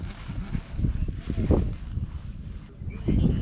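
A person speaking from a distance, faint and hard to make out, over an uneven low rumbling noise.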